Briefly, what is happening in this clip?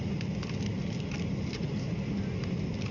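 Steady low drone of an airliner cabin in flight, with scattered crinkling and crackling as the foil lid of an in-flight meal container is peeled off.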